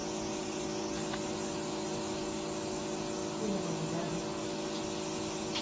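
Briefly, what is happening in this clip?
Handheld airbrush wand of an oxygen infusion facial machine spraying a steady hiss of pressurized oxygen, over the machine's steady hum.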